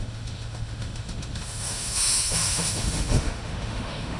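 1924 Minneapolis Threshing Machine Co. steam traction engine letting off a loud hiss of steam for about a second and a half, starting a little under two seconds in, over the engine's steady low running sound.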